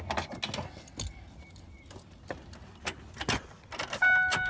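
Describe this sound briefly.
Keys jangling and clicking as the ignition key goes in on a 2005 Ford F-150.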